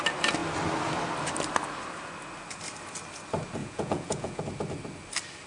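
Worn outer tie rod end on a 2001 Pontiac Grand Am clicking and knocking as the steering linkage is worked back and forth, a run of light knocks in the second half. This is play in the joint, the cause of the front-end rattle over bumps.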